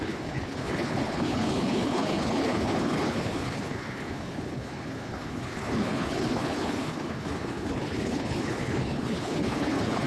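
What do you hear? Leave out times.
Small sea waves washing and breaking on a sandy shore.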